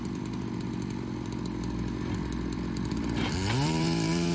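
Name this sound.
chainsaw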